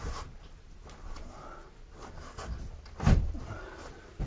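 A window being handled and pushed shut: a few knocks and bumps of the sash against its frame, the loudest about three seconds in, with light scraping between them.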